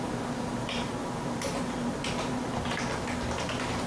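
Typing on a computer keyboard: scattered key clicks, sparse at first and a quicker run near the end, over a steady low hum.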